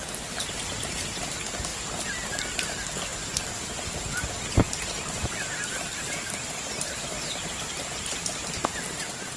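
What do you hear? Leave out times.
Forest ambience.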